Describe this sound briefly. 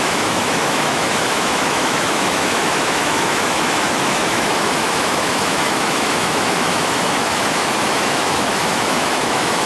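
Loud, steady rush of whitewater rapids: river water pouring over and around boulders.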